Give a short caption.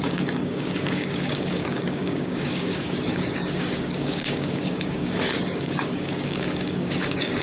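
Crisp pan-fried layered flatbread (kattama) with green onion being pulled and torn apart by hand: a run of small crackles and rustles as the browned flaky layers separate.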